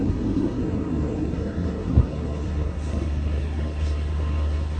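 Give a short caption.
A 2018 Alfa Romeo Giulia's 2.0-litre turbocharged four-cylinder idling steadily in park.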